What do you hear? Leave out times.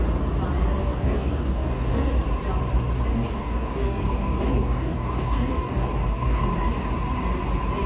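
Sydney Trains double-deck electric trains at an underground station platform. A train runs in with a heavy rumble and a steady motor whine.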